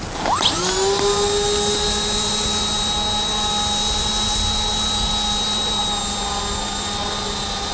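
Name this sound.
RC airplane motor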